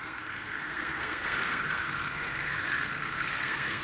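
Battery-powered toy Thomas the Tank Engine running around a plastic track: a steady motor whir with the wheels on the track, slowly getting louder.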